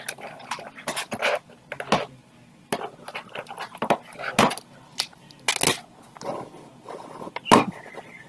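Plastic card sleeves being handled: a string of crinkles and short sharp clicks, with two louder taps in the second half.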